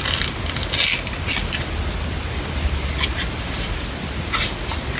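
A few faint, short, crisp rustles and clicks, spaced irregularly, from paper and craft supplies being handled at a desk.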